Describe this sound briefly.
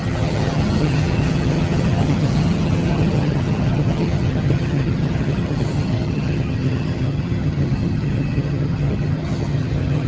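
CSX double-stack intermodal train's well cars rolling past.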